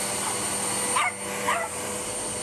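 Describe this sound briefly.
MOOSOO U1400-PLUS 1400 W upright vacuum switched on, its motor spinning up to a steady whine as the power brush runs over carpet.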